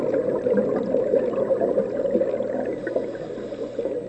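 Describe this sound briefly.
Continuous underwater bubbling and gurgling from scuba divers' regulator exhaust bubbles, heard underwater, swelling and easing a little over time.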